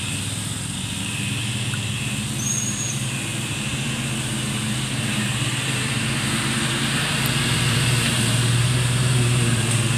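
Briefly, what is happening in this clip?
Small gasoline engine running at a distance.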